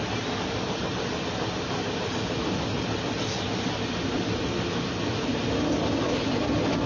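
Steady low rumble of a moving train heard from inside the passenger carriage, growing a little louder near the end.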